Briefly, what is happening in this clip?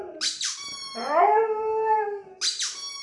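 Siberian husky howling along with a squeaking rubber chicken toy.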